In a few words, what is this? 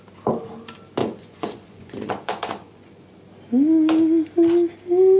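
humming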